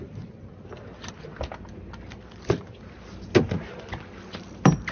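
Several sharp knocks and rattles on a fishing boat, the loudest about three and a half and five seconds in, over a steady low background.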